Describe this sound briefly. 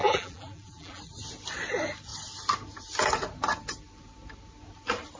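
Irregular light knocks, taps and rustles of a toddler handling plastic toys and patting at a windowsill and window.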